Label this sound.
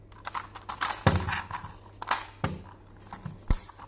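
toy train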